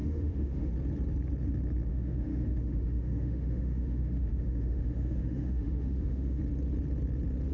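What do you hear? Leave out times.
An ATV's engine running steadily while riding.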